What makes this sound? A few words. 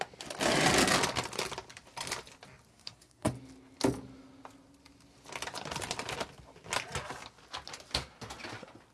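plastic bag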